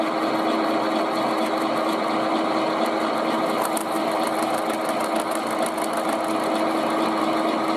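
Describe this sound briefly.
Milling machine running with a steady hum.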